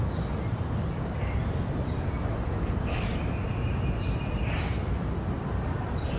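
An electric doorbell buzzes once as its button is pressed, a steady high tone lasting under two seconds, about halfway in. Birds chirp in short calls over a steady low outdoor rumble.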